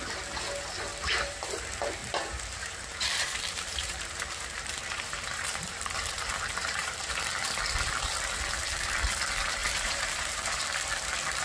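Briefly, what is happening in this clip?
Oyster-sauce mixture sizzling and bubbling in a hot wok, a steady hiss.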